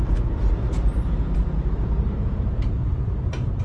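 Steady low rumble of diesel truck engines running, with a few short sharp clicks and taps over it.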